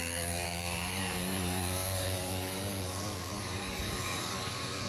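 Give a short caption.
Small two-stroke motorized-bicycle engines buzzing as racers ride by, their pitch wavering with the throttle.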